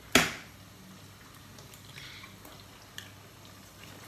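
One sharp clack of kitchenware about a third of a second in, with a brief ring. Then a few faint clicks of cooking utensils over a low kitchen hiss.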